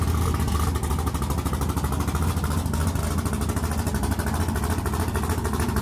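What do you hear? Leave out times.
Fox-body Ford Mustang drag car's engine idling loudly and steadily.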